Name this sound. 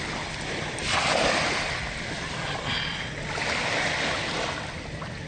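waves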